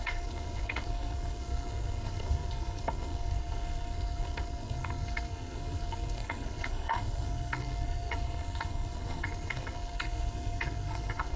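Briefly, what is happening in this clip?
Irregular light clicks and ticks of hand tools working at a bolt, some in quick clusters and one louder click late on, over a steady low rumble and a constant faint tone.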